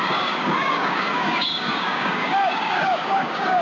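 Arena crowd cheering and shouting, with single voices yelling out over it in the second half.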